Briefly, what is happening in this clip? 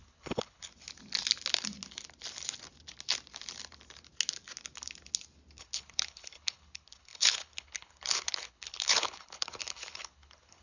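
Foil wrapper of a Topps trading-card pack being torn open at its crimped seal and crinkled in the hands.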